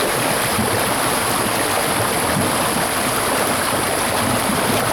TaoMi River, 埔里鎮 Nantou County - Brook
Chicken sounds, Brook
Zoom H2n MS+ XY
12 August, 06:09